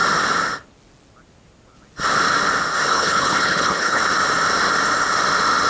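Hot air balloon's propane burner firing: a short blast of about half a second, then, after a pause of about a second and a half, a long steady burn.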